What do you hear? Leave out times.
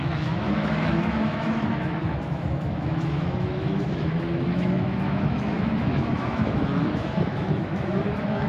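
Several racing cars' engines running together as the pack laps the circuit, a dense, steady engine sound with many overlapping pitches climbing and dropping as the cars accelerate and change gear.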